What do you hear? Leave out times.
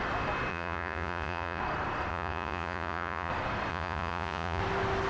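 Airbus A330-300 with Rolls-Royce Trent 700 engines on its takeoff run and climb-out, heard from a distance as a steady jet roar.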